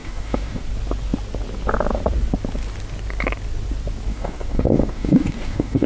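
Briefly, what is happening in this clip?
An empty human stomach growling from hunger: a string of low gurgles and small pops.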